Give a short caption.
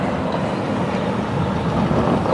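Steady road traffic noise as a car drives past, with some wind on the microphone.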